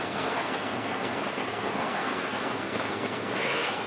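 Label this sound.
motorcycle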